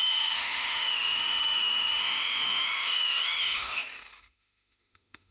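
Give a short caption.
Modern M58 cordless mini chainsaw running at a steady high whine as its chain cuts into a tree trunk.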